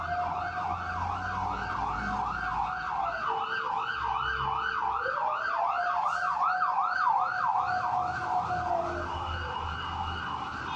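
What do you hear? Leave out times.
Several fire truck sirens sound at once, their slow wails rising and falling out of step with each other.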